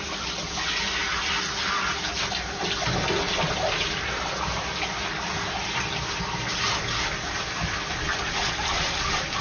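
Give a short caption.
Handheld shower head spraying water over a dog standing in a bathtub: a steady hiss of spray running off its coat and splashing into the shallow bathwater.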